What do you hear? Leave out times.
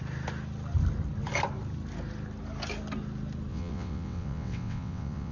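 Steady low drone of an engine running, with a few scattered knocks and clicks.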